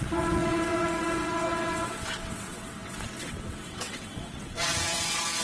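Lorry horns at a hairpin bend on a mountain road: one steady horn blast of under two seconds early on, then a louder, harsher blast of about a second near the end, over a low diesel engine rumble.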